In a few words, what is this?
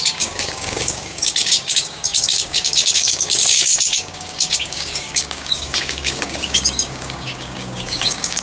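bathing birds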